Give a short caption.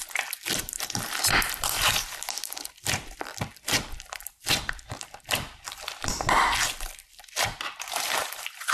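Slime being squished, pressed and stretched by hand, giving a dense, irregular run of sticky crackles and pops.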